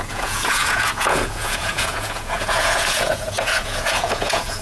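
Large picture book being handled, its paper pages rustling and rubbing, with several sharp ticks and scrapes.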